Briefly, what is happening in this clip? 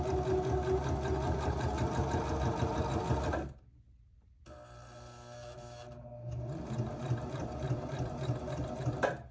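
Electric sewing machine stitching around the edges of a paper playing card in three runs.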